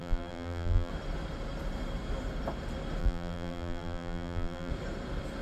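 Steady low rumble and hum of a Hong Kong double-decker electric tram standing at a stop, heard from the upper deck, with a few dull low thumps.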